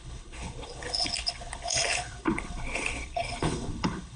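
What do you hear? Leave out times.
Marker writing on a small whiteboard: short scratchy strokes, with a few brief squeaks and small knocks between them.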